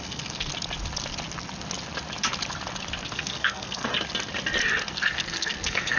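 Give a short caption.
Eggs frying in hot oil in a steel wok.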